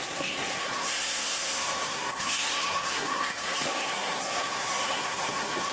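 Factory machinery running steadily at a roller machine forming a sheet-metal tube. A steady high whine comes in about half a second in, with two short hisses, one near the start and one about halfway.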